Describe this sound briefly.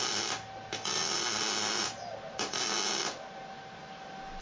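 Welding steel suspension A-arms.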